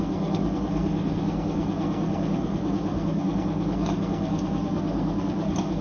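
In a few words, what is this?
hum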